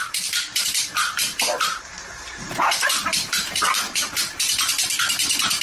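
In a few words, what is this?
dog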